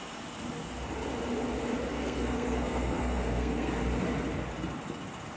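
Log debarker of a plywood veneer peeling line running: a steady mechanical rumble with a low hum that grows louder about half a second in and eases off near the end.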